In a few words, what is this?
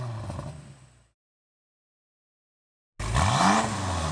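car exhaust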